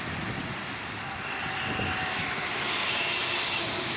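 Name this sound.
vehicle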